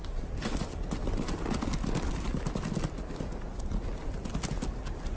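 Bharal hooves clattering on a steep rocky, snowy slope, an irregular patter of hard knocks as the animals move and chase.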